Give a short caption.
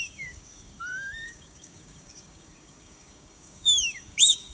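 Sheepdog handler's whistle commands.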